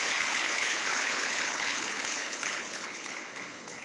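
Audience applauding, the clapping loud at first and steadily dying away.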